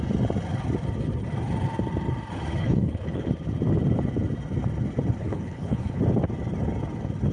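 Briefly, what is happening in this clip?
Wind buffeting the phone's microphone on an open embankment: a loud, uneven low rumble that surges and drops irregularly.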